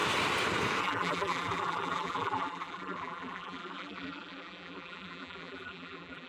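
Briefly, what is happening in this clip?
Passenger train coaches running through a station at speed without stopping, a continuous loud rush of wheels on rail.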